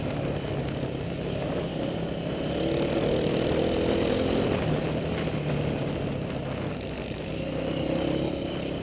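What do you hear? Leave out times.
Dirt bike engine on the move, revving up and easing off again and again.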